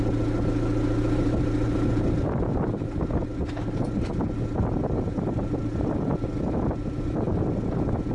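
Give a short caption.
Exhaust note of a 2014 Fiat 500L's 1.4-litre turbocharged four-cylinder engine, heard through its stock muffler.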